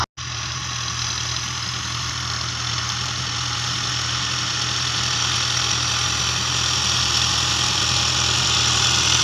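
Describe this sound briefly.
Diesel farm tractor engine running steadily under load as it pulls a cultivator.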